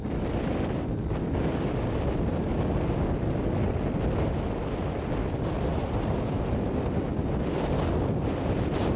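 Wind buffeting the camera microphone: a steady low rumble with no break.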